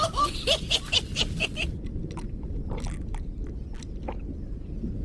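Rhythmic laughter that trails off about half a second in. A steady low rumble then continues, with scattered faint clicks.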